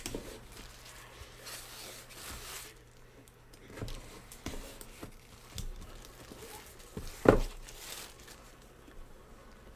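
A sealed trading-card box being opened by hand: plastic wrapping torn and crinkled off, then light knocks of the box being handled, the loudest a sharp knock about seven seconds in.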